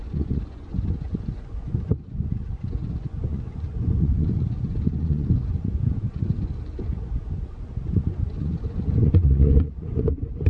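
Low, gusting rumble of wind buffeting the microphone, rising and falling unevenly, with a few sharp clicks near the end.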